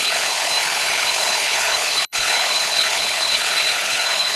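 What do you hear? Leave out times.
Hot air styler with a brush attachment blowing: a steady rush of air with a thin high motor whine.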